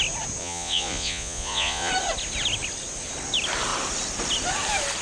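Wild outdoor ambience: scattered short bird chirps and whistled calls, some gliding in pitch, over a faint hiss with a steady high-pitched hum underneath.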